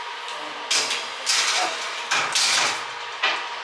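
A metal springform cake pan sliding onto a wire oven rack, making four or five short scraping rattles, the loudest about two and a half seconds in, over a steady hum.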